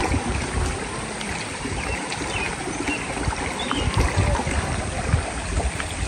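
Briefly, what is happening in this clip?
Creek water flowing steadily.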